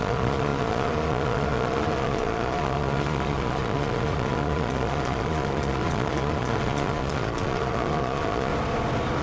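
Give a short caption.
Inside the cab of an EMD GT46MAC (WDG4D) diesel locomotive under way: its 16-cylinder 710 two-stroke turbocharged engine and running gear keep up a loud, steady drone, with a few steady whining tones over it.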